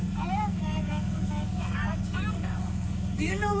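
A steady low engine rumble with an even pulse, like an engine idling close by, runs throughout. Voices are heard over it, the clearest near the end.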